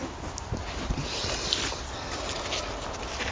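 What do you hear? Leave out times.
Hands scraping and scooping loose soil and handling plastic plant pots and a crate: steady scuffing and rustling with a few light clicks and knocks.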